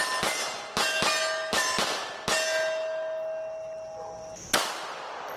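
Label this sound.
pistol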